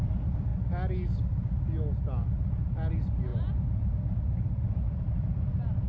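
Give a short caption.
Motorcycle engine idling with a steady low rumble, with muffled voices talking over it at times.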